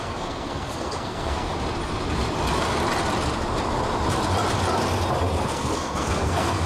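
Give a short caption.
Articulated low-floor tram arriving at a stop.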